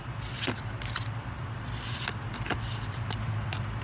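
Pokémon trading cards being flicked through by hand: several light clicks of card against card, about one every half second, over a steady low hum.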